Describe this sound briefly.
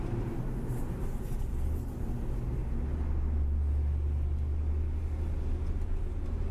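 Hino 500 truck's diesel engine running under way, heard from on board along with tyre and traffic noise. The low engine drone rises and falls in pitch several times.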